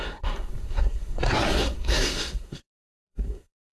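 A man's breathy, wordless laughter close to the microphone, in several bursts of air, trailing off near the end.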